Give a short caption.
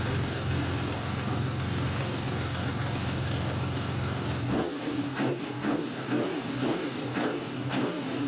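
Honda CBX's air-cooled inline-six engine, its cylinder head freshly rebuilt, idling steadily.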